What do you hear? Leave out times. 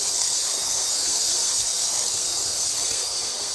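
Steady rush of shallow river water flowing, an even hiss.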